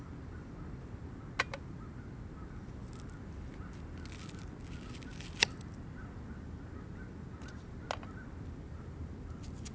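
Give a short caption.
A knife slicing an onion on a flat stone: five sharp clicks at irregular gaps as the blade comes down on the stone, the last the loudest.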